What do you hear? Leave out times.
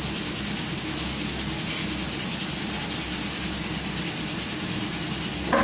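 Steady low hum and hiss of room tone.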